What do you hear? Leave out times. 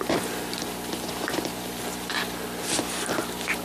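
Small dogs play-fighting, mouthing and nipping at each other.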